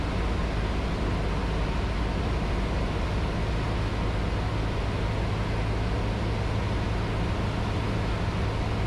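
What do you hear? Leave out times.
Cessna 152's four-cylinder Lycoming engine and propeller running steadily in cruise flight, heard from inside the cockpit as an even low drone.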